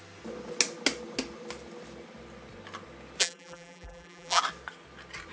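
Ring-pull lid of a metal food can being opened by hand: a few sharp clicks as the tab is lifted, then a short tearing burst near the end as the lid pulls away. A faint steady hum runs underneath.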